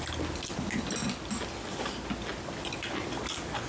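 Eating at a table: wooden chopsticks clicking on ceramic bowls and small clatters of dishes as noodle soup is eaten, with a louder clatter about a second in.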